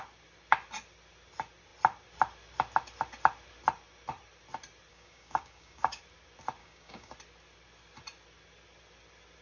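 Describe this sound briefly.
Kitchen knife slicing wiener sausages into thin rounds on an end-grain wooden cutting board.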